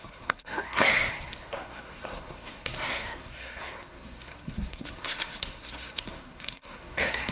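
A small shaggy dog moving about on a hardwood floor, faint: claws clicking and scrabbling on the boards as it rolls, with a few short sniffs at the couch.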